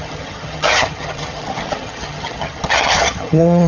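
Toy packaging being opened: a cardboard box handled and a plastic tray slid out of it, with two short rustling scrapes about a second in and about three seconds in.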